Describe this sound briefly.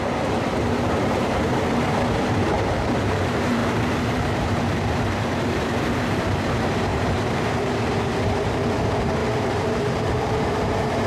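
E956 ALFA-X Shinkansen test train running by: a steady, loud rumble of wheels on rail.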